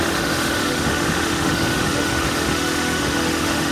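A moving motor vehicle's engine drones steadily under continuous road and rushing-air noise while travelling at a constant speed.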